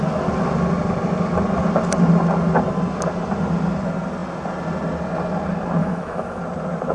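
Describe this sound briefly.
1996 Suzuki Carry mini truck's small three-cylinder engine running under load while its 72-inch plow pushes a wave of snow, heard as a steady low rumble mixed with snow rushing along the blade.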